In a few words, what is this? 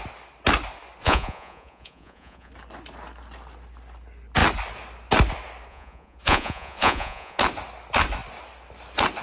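gunshot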